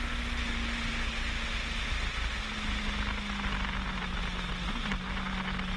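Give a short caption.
Motorcycle engine running at a steady cruise under heavy wind rush. The engine note dips and rises gently a few times with small throttle changes.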